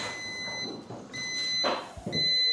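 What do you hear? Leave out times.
A car lift letting the car down.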